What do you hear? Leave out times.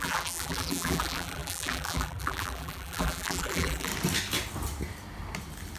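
Toddlers playing with toys on a foam play mat: scattered small taps, knocks and rustling.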